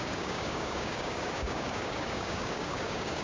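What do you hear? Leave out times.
Large waterfall: a steady, even rush of falling water with no change in level.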